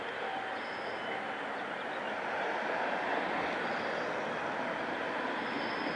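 Distant vehicle noise: a steady rushing that swells a little around the middle, with a couple of faint short high tones over it.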